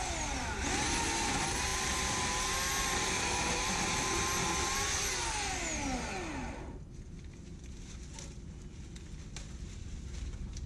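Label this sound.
electric chainsaw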